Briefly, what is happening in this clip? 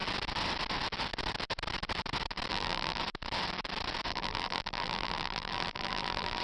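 Heavy wind buffeting on the microphone of a camera mounted on a moving motorcycle, with the bike's engine holding a steady high note underneath.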